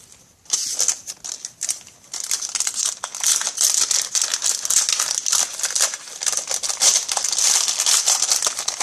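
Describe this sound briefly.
Wrapper of a 2011-12 Upper Deck Series 2 hockey card pack being torn open and crinkled by hand.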